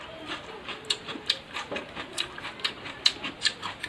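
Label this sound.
chewing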